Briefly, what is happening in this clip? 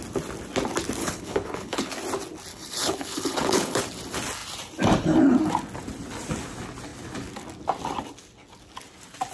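Packaging being torn open and crinkled by hand: irregular crackling and ripping with sharp snaps, broken by short pauses.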